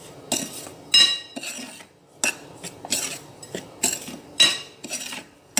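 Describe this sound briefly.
Metal spoon stirring a dry flour mixture by hand in a metal bowl.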